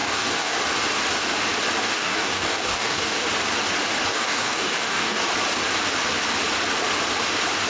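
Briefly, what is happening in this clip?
Gold-mining trommel running: a steady rush of water spraying out of the rotating perforated drum into the sluice box, with the trommel's drive machinery running underneath.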